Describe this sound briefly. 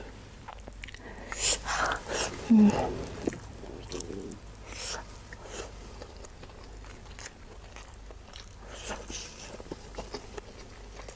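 Close-miked eating of spicy beef and rice taken by hand: wet chewing and mouth smacks, with some crunching of kerupuk crackers.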